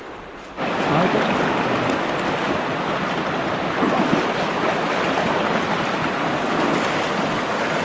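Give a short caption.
Mountain river rushing: a steady, dense noise of fast-flowing water.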